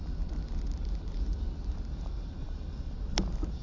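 Steady low rumble of a car driving, heard from inside the cabin, with a sharp click about three and a half seconds in and a thump just before the end.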